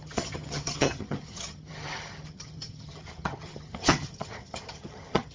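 Folding lawn chair being handled and folded: a scattered series of light clicks, knocks and frame clatter, the sharpest knock about four seconds in.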